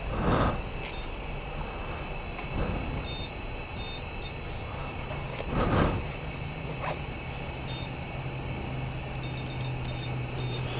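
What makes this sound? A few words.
vehicle engine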